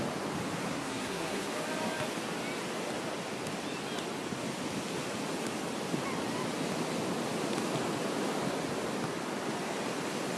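Steady rushing of ocean surf breaking on a beach.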